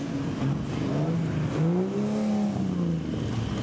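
Classic sports car engines revving as the cars pull away, the engine note rising and falling several times, with one longer rev that climbs and drops back about halfway through.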